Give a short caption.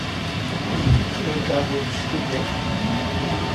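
Ottawa O-Train Confederation Line light-rail car pulling away from a station, heard from inside the car: steady running noise that grows louder, with a whine rising in pitch as the train gathers speed.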